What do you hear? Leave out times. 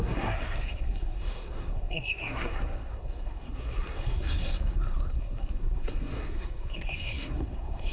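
Wind rumbling on the microphone, with a few soft knocks or splashes.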